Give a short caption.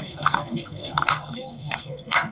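Plastic controller box of an LED string light being prised open with a screwdriver: irregular sharp clicks and snaps of the plastic casing.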